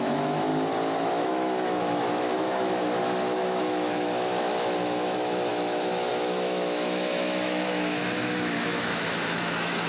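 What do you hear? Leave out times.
Mini modified pulling tractor's supercharged engine revving up hard at the launch.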